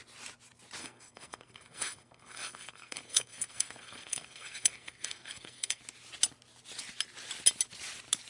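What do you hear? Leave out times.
A metal buckle being handled and worked over and over: irregular clicks, clinks and short rattles, some with a bright metallic ring, with soft rustling between them.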